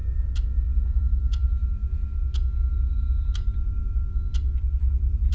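Clock ticking about once a second over a steady low droning hum, with faint high held tones: a tense soundtrack bed.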